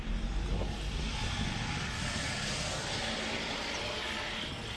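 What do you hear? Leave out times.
A car driving past on the street.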